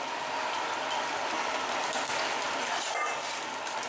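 Pots bubbling steadily on the hob, with light clicks of wooden tongs and glass as a sterilised jar is lifted out of boiling water. A louder clatter of kitchen utensils comes about three seconds in.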